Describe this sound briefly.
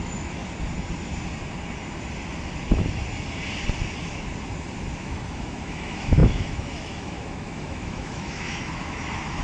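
Steady drone of jet aircraft noise on an airport apron, with a hissing whine that swells and fades at times. A few brief low thumps break through.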